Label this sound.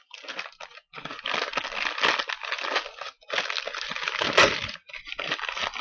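tissue paper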